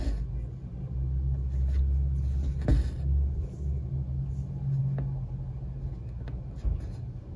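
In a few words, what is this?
cross-stitch needle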